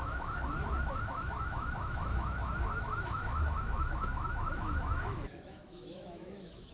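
Car alarm warbling, a fast run of rising chirps at about five a second, over the low rumble of idling vehicles. It stops abruptly about five and a half seconds in, leaving a much quieter background.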